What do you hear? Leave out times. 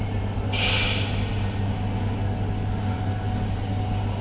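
A steady low background hum.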